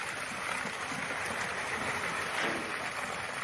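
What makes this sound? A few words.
concrete pump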